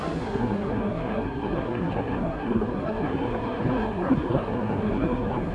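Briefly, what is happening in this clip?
Sea water.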